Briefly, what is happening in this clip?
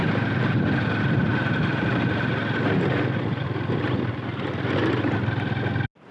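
Motorcycle engine running steadily while riding slowly along a rough lane, with occasional knocks and rattles from the bike over bumps.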